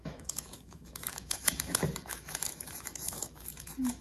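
A foil Yu-Gi-Oh booster pack wrapper crinkling as it is picked up and torn open, with a rapid crackle of small sharp rustles.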